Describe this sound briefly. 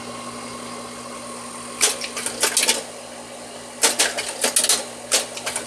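Kodak Carousel 4200 slide projector's cooling fan running with a steady hum.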